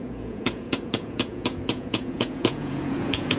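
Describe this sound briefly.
Metal clinking and tapping as a small steel part is worked by hand at a vise and anvil: scattered single strikes.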